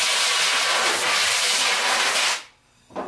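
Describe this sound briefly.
Steel transmission separator plate being hand-sanded on sandpaper: a steady scratchy rasp in two long stretches.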